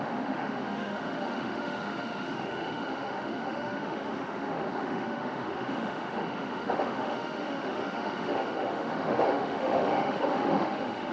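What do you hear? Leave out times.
Running sound inside a JR East E233-7000 series electric train, recorded in a motor car: steady hum from the Mitsubishi IGBT VVVF traction equipment over the rumble of wheels on rail.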